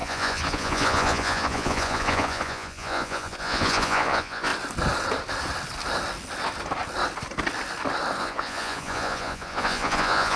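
Mountain bike descending a rough trail at speed: tyres running over dirt and rock, with a constant clatter of chain and frame over the bumps.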